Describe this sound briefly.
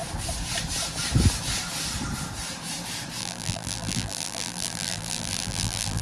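Rubbing and handling noise at a table as banana-leaf wrappers and a plate are handled.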